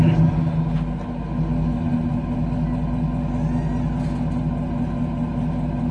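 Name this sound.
truck engine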